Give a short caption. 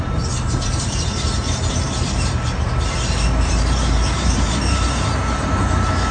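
Class 88 locomotive 88005 moving slowly toward and past, a steady low hum that grows to its loudest as it draws level.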